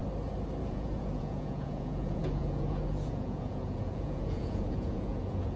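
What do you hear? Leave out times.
Mercedes-Benz Citaro city bus heard from inside the passenger cabin while driving: a steady engine hum with road rumble and light rattles.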